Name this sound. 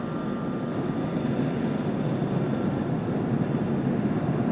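engine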